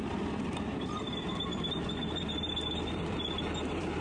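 Main battle tank driving past: its engine and tracks run with a dense, steady clatter, and a high squeal from the tracks comes in about a second in.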